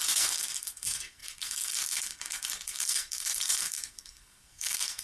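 Thin plastic packaging bag crinkling as it is handled and pulled open by hand, with a sharp crackle about half a second in and a short lull near the end.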